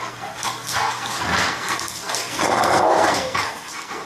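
Female boxer-mix dog giving a few short barks, the loudest about three seconds in, as she fends off a male dog trying to mount her.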